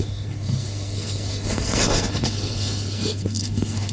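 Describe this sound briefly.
A few sharp knocks and a short rustle over a steady low hum.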